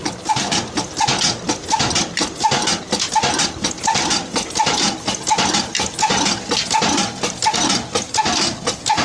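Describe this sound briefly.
Sadaqat 35 HP horizontal diesel engine with a heavy flywheel running steadily under load, driving a belt to a water pump.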